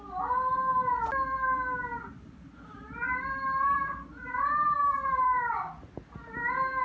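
Pembroke Welsh Corgi puppy crying: about four long cries in a row, each rising then falling in pitch. It is distress at being left alone for the first time.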